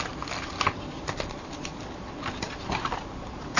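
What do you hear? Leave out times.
Foil wrappers of 2021 Panini Donruss Optic football hobby packs being torn open and crinkled by hand: faint, scattered crackles and short tearing sounds.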